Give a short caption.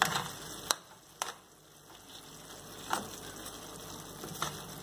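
Minced beef frying in a pan.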